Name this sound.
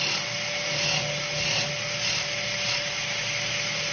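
drill grinding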